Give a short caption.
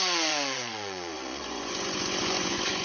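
Stihl 026 Magnum two-stroke chainsaw running with no cut.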